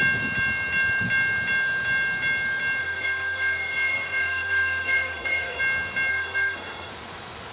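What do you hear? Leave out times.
Grade-crossing warning bell ringing rapidly and steadily as the crossing gates come down.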